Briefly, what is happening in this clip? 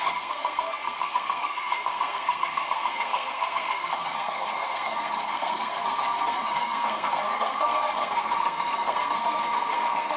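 Large sawmill band saw running with a steady whine and a fine, rapid flutter.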